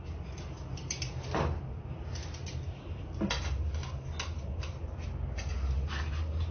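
Metal cooking utensils clinking and scraping against a frying pan, with a sharp clack about a second in and another smaller one about halfway through.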